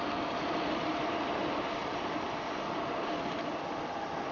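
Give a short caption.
Steady rushing wind and road noise from a touring bicycle moving fast downhill, with a faint steady tyre hum underneath.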